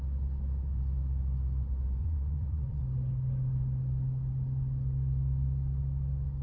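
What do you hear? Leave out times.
Supercharged BMW E46's engine droning steadily, heard from inside the cabin while driving.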